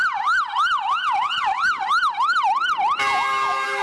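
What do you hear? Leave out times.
Fire engine siren on a Scania heavy fire tender.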